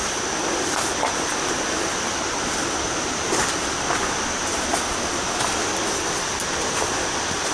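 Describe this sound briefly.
Steady high-pitched insect drone in the woods.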